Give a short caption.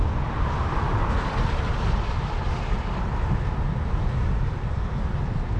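Wind rumbling on the microphone of a bicycle's handlebar camera while riding along a wet road, over a steady hiss of road and traffic noise.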